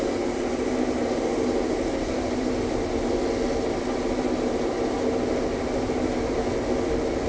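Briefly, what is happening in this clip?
Stationary belt sander running steadily with a constant hum while small wooden runners are sanded against the belt.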